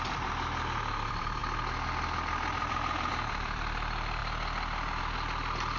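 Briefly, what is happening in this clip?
Fire engine's diesel engine running steadily close by while it pumps water to a hose line, with a steady high whine over the engine note.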